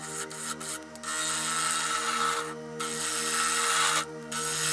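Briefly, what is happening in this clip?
Gouge cutting into the face of a spinning dried cherry bowl blank on a wood lathe.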